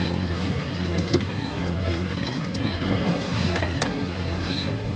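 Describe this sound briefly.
Boat engine running with a steady low hum, under wind and water noise, with a few light clicks.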